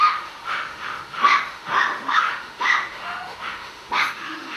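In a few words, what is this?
dog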